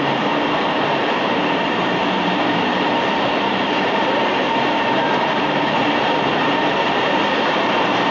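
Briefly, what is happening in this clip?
CSR electric multiple unit rolling slowly into a terminal station. It gives a steady running hum with several held tones over it, growing gradually louder as it draws alongside.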